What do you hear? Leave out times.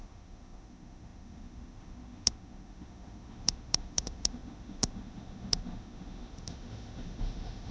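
Distant freight train, hauled by an electric locomotive, rolling slowly into the station yard.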